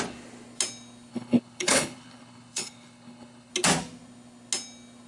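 Williams Whirlwind pinball solenoids firing one after another in the coil test, sharp clacks about once a second, alternating louder and softer, over a low steady transformer hum. The C-side coils are working again now that the burnt relay on the power supply has been replaced.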